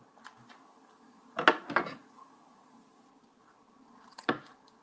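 Scissors snipping through fabric and tape in a few separate sharp snips: two close together just under two seconds in, a louder one about four and a half seconds in, and a lighter one near the end.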